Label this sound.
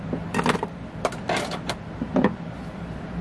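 tool handling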